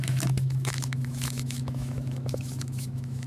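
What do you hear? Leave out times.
Wrappers of two baseball card packs crinkling as they are handled.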